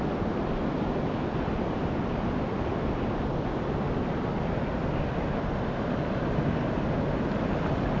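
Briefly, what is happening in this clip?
Ocean surf washing steadily onto the beach, a continuous even rush with no distinct breaks, with wind on the microphone adding a low rumble.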